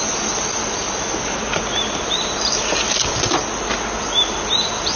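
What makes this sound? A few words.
cat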